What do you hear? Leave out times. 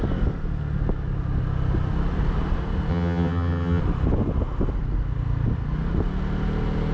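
Lambretta V125 Special scooter's 125 cc engine running on the move.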